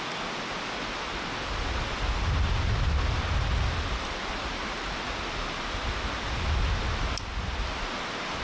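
Steady rush of a mountain stream, with low rumbles swelling from about one to four seconds in and again just before a single sharp click near the end.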